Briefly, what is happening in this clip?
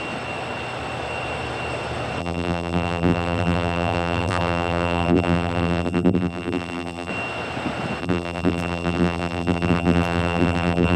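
A lashup of EMD diesel-electric locomotives idling at a standstill, a steady low engine drone, with scattered short low thumps through it.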